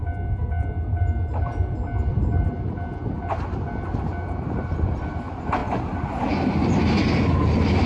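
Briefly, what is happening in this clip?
Hiroden 3900-series articulated tram pulling in to a stop.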